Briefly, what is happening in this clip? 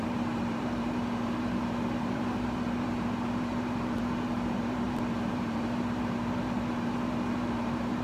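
Steady mechanical hum with a single low droning tone under an even hiss, unchanging throughout.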